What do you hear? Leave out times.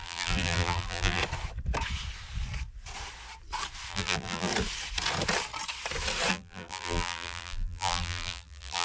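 Wet cement mortar being worked: a shovel scrapes mortar out of a metal wheelbarrow and a trowel scrapes and spreads it over rough stones, in repeated irregular scrapes.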